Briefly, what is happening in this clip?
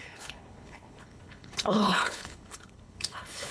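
Close-up chewing of grilled chicken, with soft, wet mouth sounds and small crunches.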